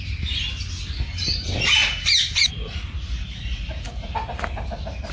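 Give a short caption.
Aviary birds calling.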